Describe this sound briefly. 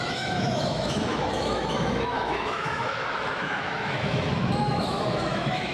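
Basketball game in an echoing gym: a ball bouncing on the hardwood court amid a steady hubbub of indistinct players' and spectators' voices.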